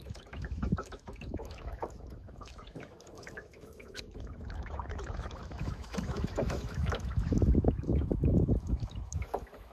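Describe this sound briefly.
Water sloshing and splashing around a canoe as it is paddled.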